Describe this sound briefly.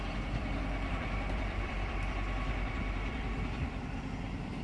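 Small diesel shunting locomotive's engine running steadily as it moves slowly along the yard tracks.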